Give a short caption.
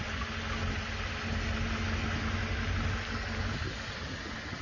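BMW 540i's 4.0-litre V8 engine revved in quick blips, two or three in a row.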